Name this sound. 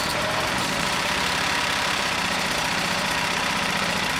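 gas engine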